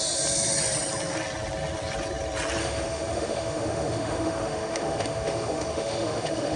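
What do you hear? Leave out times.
Model chairlift running: a steady hum from its drive and from the haul rope passing over the wheels.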